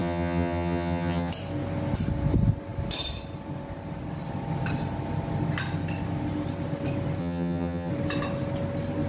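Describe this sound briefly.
Metal spoons and forks clinking and scraping on ceramic plates during a meal, in many short irregular clicks over a steady mechanical hum.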